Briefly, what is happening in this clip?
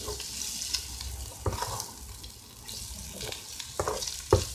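Diced chicken frying in oil in a non-stick pan, a steady sizzle, while a wooden spoon stirs it, with frequent short scrapes and knocks of the spoon against the pan.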